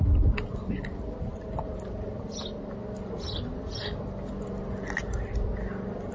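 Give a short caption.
Pomeranian crunching and chewing a raw duck foot.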